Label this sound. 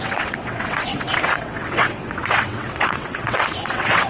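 footsteps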